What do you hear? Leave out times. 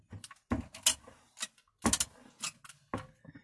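Handling noise at a sewing table: fabric rustling with irregular small knocks and clicks as a patchwork block and sewing things are picked up and moved.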